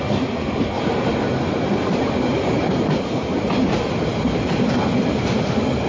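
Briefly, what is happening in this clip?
A metre-gauge Rhaetian Railway train heard from its open observation car: a steady rumble of the wheels rolling on the track.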